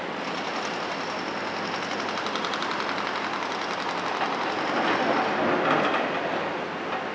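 Excavators working on a demolition site: diesel engines and hydraulics running under a steady rushing noise, with a fast metallic rattle through the middle and a louder swell about four and a half seconds in.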